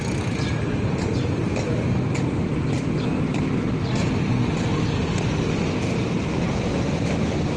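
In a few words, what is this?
footsteps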